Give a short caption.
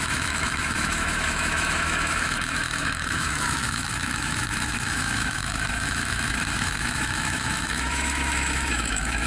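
Go-kart running at speed, heard from the driver's seat: its motor pitch repeatedly rises and falls as it accelerates out of and slows into corners.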